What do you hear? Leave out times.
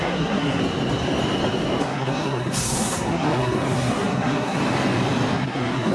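R142 subway train pulling into an underground station and slowing to a stop: a steady loud rumble of the cars rolling past.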